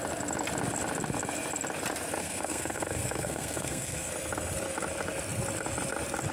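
Electric mini motorbike riding over bumpy grass: its frame rattles and knocks over the ground, under wind noise on the microphone and a steady high electric motor whine.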